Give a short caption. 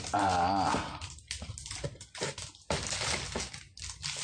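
Clear plastic wrap and cardboard packaging being handled while a kitchen slicer is unpacked: crinkling and rustling.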